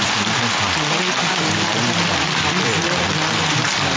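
Steady rain-like hiss scattered with small drop ticks, with a low, muffled spoken voice underneath: the buried affirmations of a subliminal track.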